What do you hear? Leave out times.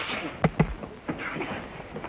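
A fistfight on an old film soundtrack.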